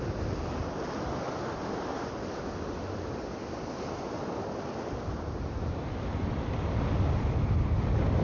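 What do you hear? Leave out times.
Sea waves breaking and washing up the shore.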